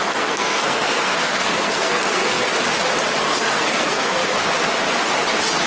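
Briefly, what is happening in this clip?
Steady rain falling on palms, trees and a lawn, an even hiss with scattered sharp ticks of drops striking nearby surfaces.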